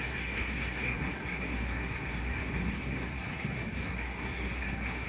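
Steady background hum with hiss and a faint steady high-pitched whine.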